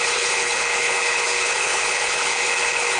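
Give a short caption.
Black+Decker cordless drill starting abruptly and running at a steady speed, spinning a hand pump's metal piston rod while an abrasive cloth is held against it. It gives a steady motor whine with an even rubbing hiss.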